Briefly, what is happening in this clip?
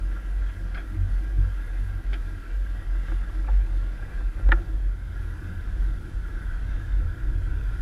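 Wind buffeting the microphone and water rushing along the hull of a small sailboat under way.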